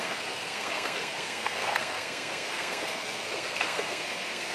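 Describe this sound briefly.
Shallow stream flowing over rocks, a steady rush of water.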